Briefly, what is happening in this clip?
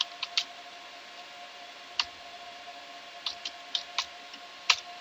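Computer keyboard keys tapped in short irregular runs, about ten sharp clicks, as a command is typed. Under them runs a faint, steady electrical hum.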